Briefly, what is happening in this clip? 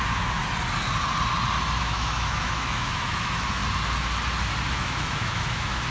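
HO-scale model trains running on the layout's track: a steady whirring rumble with a hiss.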